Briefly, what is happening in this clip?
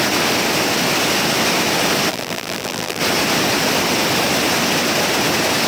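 Mountain waterfall: a cascade pouring over boulders and splashing into the pool below, a steady, loud rush of water.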